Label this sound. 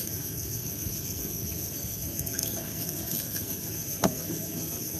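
insects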